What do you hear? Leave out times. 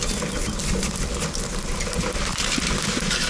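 Rustling of plastic bags and light clatter of food and a wooden cutting board being set out on a snowy floor.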